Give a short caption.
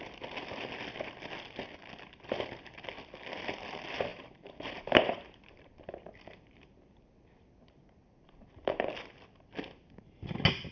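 Clear plastic bags crinkling and rustling as bagged shoes are handled, in scattered short crackles.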